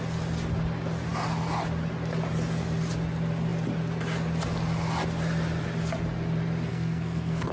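Plastic spatula smoother rubbing and scraping over cork wall covering in a few short, irregular strokes as it is pressed firmly around a rounded corner to push out air, over a steady low hum.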